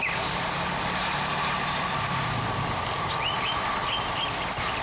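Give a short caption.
Birds chirping.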